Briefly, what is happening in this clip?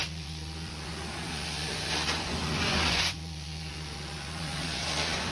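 Hot-water carpet extraction through a 14-inch swivel floor wand.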